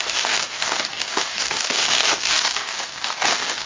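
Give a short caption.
Plastic shipping mailer being torn open and crinkled by hand, irregular crinkling and rustling with a few brief lulls.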